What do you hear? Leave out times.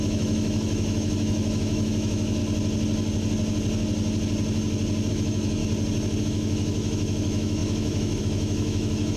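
Boat engine running steadily at cruising speed: a loud, unchanging drone with a strong low hum.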